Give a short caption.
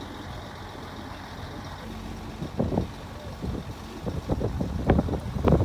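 Tilt-tray tow truck running steadily.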